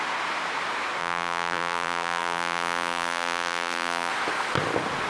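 Aerial fireworks heard from a distance: a single sharp boom about four and a half seconds in, followed by a fainter pop, over a steady outdoor noise hiss.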